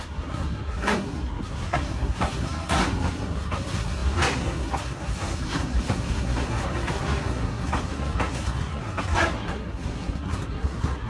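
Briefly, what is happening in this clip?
Freight wagons (gondolas, covered wagons and tank cars) rolling past.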